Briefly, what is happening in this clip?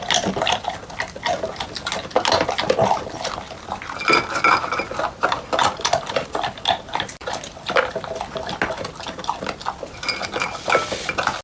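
Dogs eating and licking from ceramic bowls: irregular clinks and knocks of tongue and muzzle against the dishes, some with a short ringing tone.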